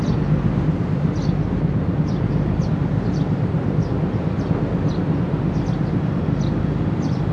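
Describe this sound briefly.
Steady low drone of tugboat diesel engines pushing a large warship around.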